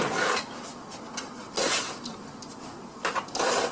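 Packing tape on the top of a cardboard box being cut and pulled by hand to open it, heard as scraping, rasping bursts: one at the start, a short one about two seconds in, and a longer one near the end.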